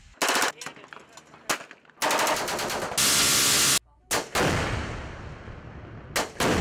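A montage of gunfire: a single rifle shot, short bursts of rapid automatic fire, then a rotary minigun firing in one unbroken stream for almost a second before it cuts off. A large explosion follows, its rumble fading over about two seconds, and a second blast comes near the end.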